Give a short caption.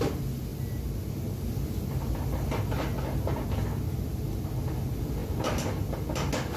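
Steady low rumble of a commercial kitchen's extractor hood and lit gas burners, with scattered knocks and clinks of a pan and utensils on the range.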